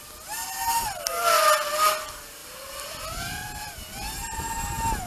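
Radio-controlled model aircraft with a three-blade propeller, flying overhead. Its motor whine rises in pitch twice as the throttle is opened and sinks back as it is closed. There is a short hiss about half a second in, and a low rumble in the second half.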